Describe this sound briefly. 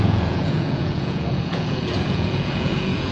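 Road traffic passing close by: vehicle engines and tyres running continuously.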